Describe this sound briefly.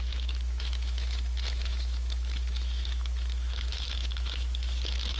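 French fries being shaken in a folded paper shaker bag to mix in honey butter seasoning: bouts of rattling paper rustle that stop and start, over a steady low hum.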